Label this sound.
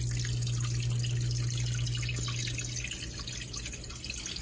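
waterfall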